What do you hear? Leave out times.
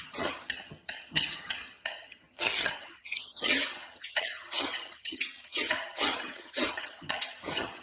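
Noodles being slurped and chewed.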